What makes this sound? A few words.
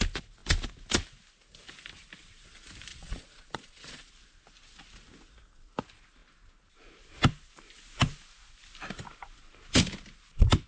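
bamboo chopping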